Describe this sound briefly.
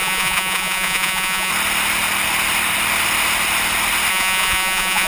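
Dirt bike engine running steadily at road cruising speed, mixed with heavy wind rushing over a helmet-mounted microphone.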